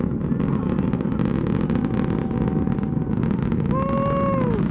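Rocket engines heard from the ground during launch: a loud, steady deep rumble laced with crackling. About four seconds in, a spectator lets out a long whoop.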